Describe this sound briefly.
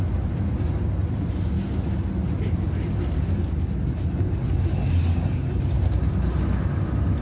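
Leyland Panther diesel single-deck bus heard from inside the saloon, its engine running under a steady low drone with road noise.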